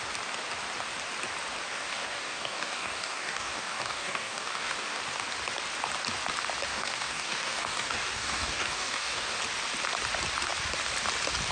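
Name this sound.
rain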